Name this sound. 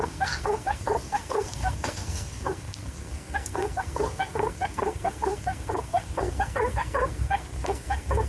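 feeding animals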